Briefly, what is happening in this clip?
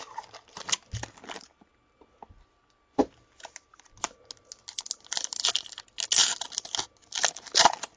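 Trading card packaging being torn open by hand: wrapping and card pack wrappers ripping and crinkling in short bursts, with scattered clicks and taps as boxes, packs and cards are handled.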